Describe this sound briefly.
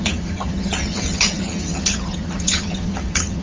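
Close-miked eating sounds.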